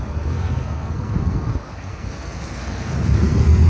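Wind rumbling on the microphone of a camera carried on a moving bicycle: a steady noise that grows louder and deeper over the last second or so.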